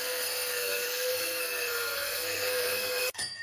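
Angle grinder cutting through flat steel bar: a steady high motor whine over the hiss of the disc grinding metal. It breaks off abruptly about three seconds in, followed by a few short, quieter sounds.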